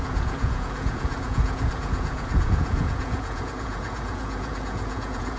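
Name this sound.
combine harvester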